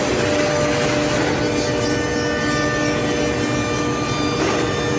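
Woodmaster CNC router spindle cutting a wooden panel with its router bit, a steady machine whine mixed with the rush of the dust extraction. A brief louder rasp about four and a half seconds in.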